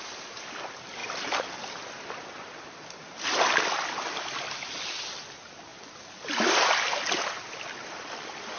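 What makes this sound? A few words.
noise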